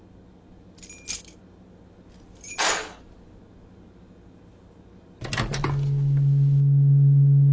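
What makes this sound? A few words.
door and keys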